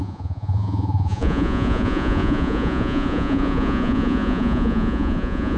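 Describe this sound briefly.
Motorcycle engine running while riding.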